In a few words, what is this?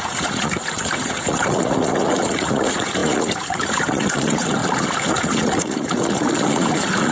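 water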